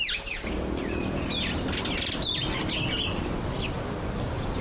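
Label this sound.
birds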